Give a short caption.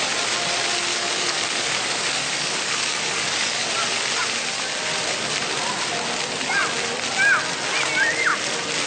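Ground-level fountain jets of a splash pad spraying and splattering onto wet pavement, a steady rushing hiss.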